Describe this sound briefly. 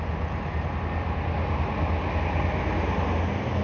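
Heavy diesel lorries passing close by: a steady engine drone with tyre noise.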